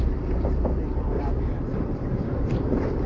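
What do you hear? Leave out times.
A boat's engine running steadily, a continuous low hum, with indistinct voices in the background.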